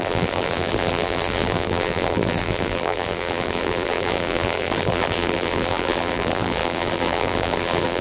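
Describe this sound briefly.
Sea surf breaking and washing over rocks.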